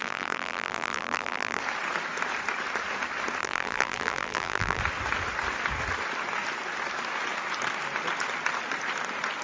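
A crowd applauding steadily, many hands clapping at once.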